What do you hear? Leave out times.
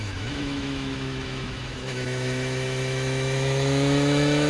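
Motorcycle engine heard from on the bike while riding, its pitch climbing steadily under throttle and dropping sharply several times as gears are changed or the throttle is rolled off.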